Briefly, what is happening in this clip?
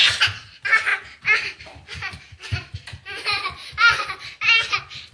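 A toddler laughing very hard: one high-pitched belly laugh after another, with barely a pause between bursts.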